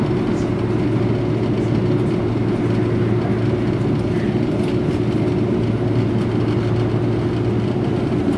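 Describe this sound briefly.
Inside a Toyohashi Railway 3500-series tram standing still: a steady low hum from the car's onboard equipment.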